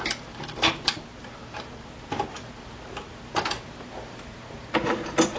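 Light, scattered clicks and taps, about seven over the few seconds, as RAM memory sticks are handled and set down one by one on a wooden tabletop, over a low steady hum.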